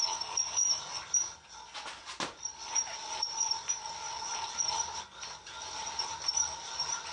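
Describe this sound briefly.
A Miller Falls No. 120 breast drill being cranked by hand in its high-speed gear. The bit is cutting into steel, and the gears whir with a fine, rapid clicking.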